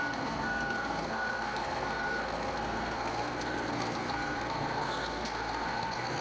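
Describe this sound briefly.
Caterpillar 988B wheel loader's diesel engine running under load.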